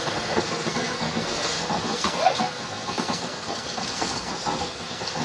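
Motor-driven sugarcane mill running at full tilt, crushing cane stalks as they are fed in: a steady mechanical din full of small cracks and clicks.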